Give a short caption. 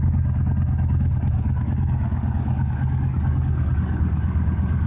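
2014 Yamaha Bolt's air-cooled V-twin running at a steady idle through its stock exhaust, just after being started.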